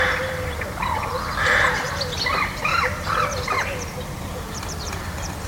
Village Green, Hesket Newmarket, Wigton, UK - Morning birdsong
Recorded on the village green using Lom microphones on a stereo bar.